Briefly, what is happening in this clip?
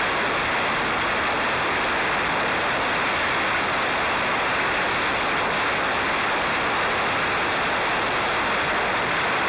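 Loud, steady rush of air over the microphone of a camera riding on a Parrot Disco fixed-wing drone in flight, with a faint steady whine mixed in.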